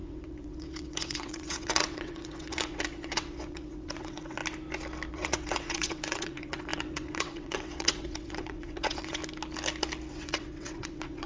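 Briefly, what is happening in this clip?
Waxed paper wrapper of a 1990 Donruss baseball card wax pack being torn open and crinkled by hand. Irregular crackles and small rips.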